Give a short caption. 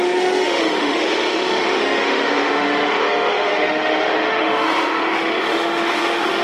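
Drag-racing cars at full throttle down the strip, engines rising steadily in pitch as they accelerate.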